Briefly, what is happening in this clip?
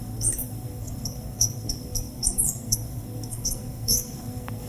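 Marker squeaking on a glass lightboard while writing: a dozen or so short, high chirps at irregular intervals, each one a pen stroke. A faint steady hum lies underneath.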